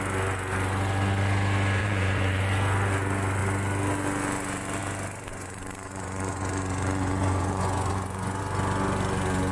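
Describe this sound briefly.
Gas-powered walk-behind push mower running steadily while mowing, its engine note swelling and fading in loudness as it moves about the yard.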